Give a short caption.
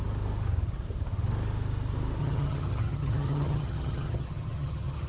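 Honda Click 150i scooter being ridden, its single-cylinder engine running steadily under a low rumble.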